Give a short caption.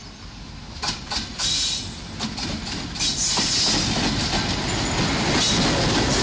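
Horn of a WDM-3D diesel-electric locomotive.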